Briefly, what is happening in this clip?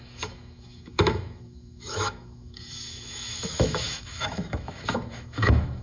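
Wooden boards being set down and slid across a table saw's top: scattered knocks and short scraping rubs of wood on wood and metal, with a faint steady hum underneath.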